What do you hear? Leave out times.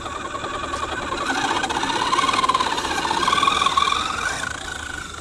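Brushed 13-turn Holmes Hobbies Crawlmaster 540 motor and drivetrain of a 1/10 RC crawler whining, its pitch rising and falling with the throttle at crawling speed. The sound cuts out briefly several times.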